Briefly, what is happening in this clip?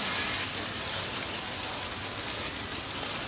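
Steady rushing noise of wind across the microphone of a camera carried aloft by a kite.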